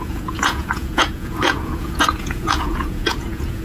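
A mouthful of sea grapes being chewed. The small seaweed beads crunch in sharp pops about twice a second.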